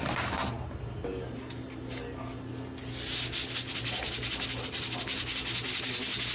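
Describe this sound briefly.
Salt pouring from a canister into a bowl of flour.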